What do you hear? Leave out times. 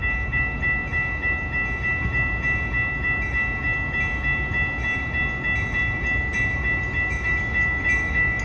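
Metra commuter train passing at close range: loud rumble and rail noise with a steady high-pitched tone.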